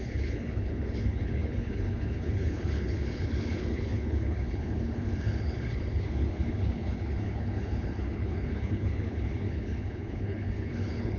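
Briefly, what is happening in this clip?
Freight train's container wagons rolling past close by: a steady heavy rumble of steel wheels on rail, with a faint thin high whine from the wheels throughout.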